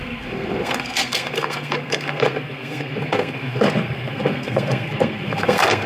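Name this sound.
clicks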